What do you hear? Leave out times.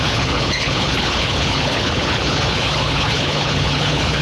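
Inside the cab of a moving MSRTC state transport bus: the engine running steadily under way with continuous road and cabin noise.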